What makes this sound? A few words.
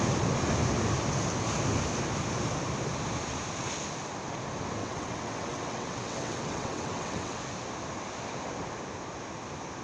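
ocean surf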